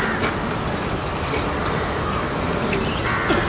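Crows cawing a few times over a steady outdoor background hum, with calls near the start and again near the end.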